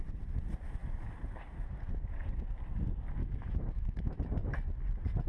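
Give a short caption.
Wind buffeting the microphone of a chest-mounted GoPro Hero3 on a moving bicycle: a loud, fluttering low rumble.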